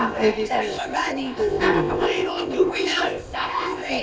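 Several people talking over one another in a room, an indistinct mix of men's, women's and children's voices.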